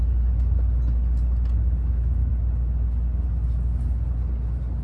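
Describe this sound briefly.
Running noise inside an N700A Shinkansen car.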